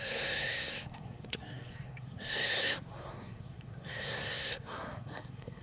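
Three loud, noisy breaths by a man, each half a second to a second long and about two seconds apart, with a few faint clicks between them.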